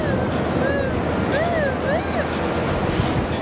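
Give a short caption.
White's TDI pulse induction metal detector giving its target signal.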